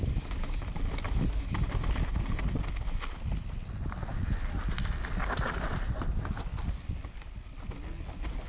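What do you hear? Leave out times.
Wind buffeting an action camera's microphone over the rumble and clattering of a mountain bike riding fast downhill over rocks and roots.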